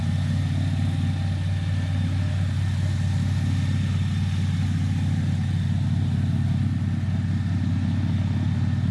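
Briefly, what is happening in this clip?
Airboat engine and propeller running steadily at a low, even pitch.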